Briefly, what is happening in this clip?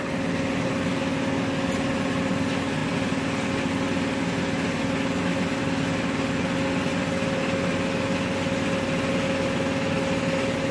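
Gas-fired glassblowing furnaces and their burner blowers running steadily.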